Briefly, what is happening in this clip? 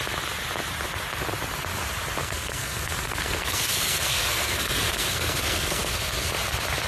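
Thousands of safety matches igniting in a chain reaction and burning together.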